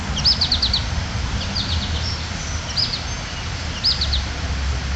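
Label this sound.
songbird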